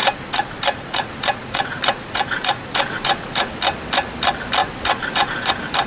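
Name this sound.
clock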